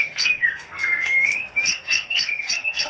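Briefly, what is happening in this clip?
Caged white-rumped shamas singing: a continuous run of varied whistled phrases that rise and fall, mixed with many sharp clicking notes.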